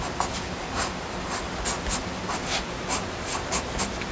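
Graphite pencil sketching on paper: faint, short scratchy strokes, about three a second, as lines are drawn in quickly and lightly.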